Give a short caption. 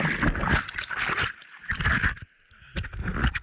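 Sea water splashing and sloshing around a surfboard, heard right at the board.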